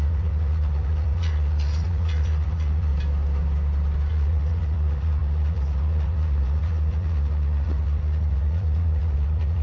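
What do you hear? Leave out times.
Engine of an old side-loader log truck idling steadily, with a few faint clinks now and then.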